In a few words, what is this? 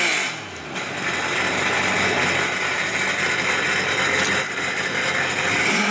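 engine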